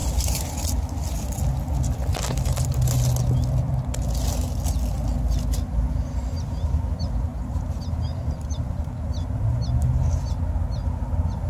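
Tomato foliage rustling and clicking as a hand parts the stems, with small birds chirping repeatedly in the background from about halfway through.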